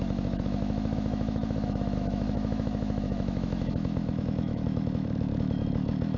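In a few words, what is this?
chainsaw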